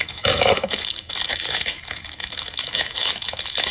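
Foil wrapper of a Pokémon card booster pack crinkling as it is cut open with scissors and handled, with a louder crackle about half a second in and a run of small crackles after.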